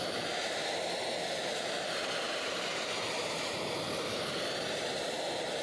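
Handheld blowtorch flame burning with a steady hiss as it heats a strip of copper flashing to anneal it.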